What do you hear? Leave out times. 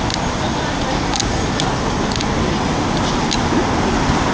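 Steady city street traffic noise with cars passing at a crosswalk, mixed with the murmur of passers-by, and a few sharp clicks at irregular intervals.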